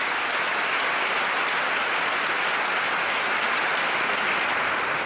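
Large indoor audience applauding steadily, a dense even clapping that begins to die down at the very end.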